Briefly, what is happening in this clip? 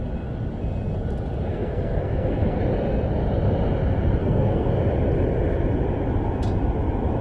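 Steady jet-engine roar of a Boeing 777-200ER landing and rolling out on the runway, heard across the apron with the rumble of baggage carts.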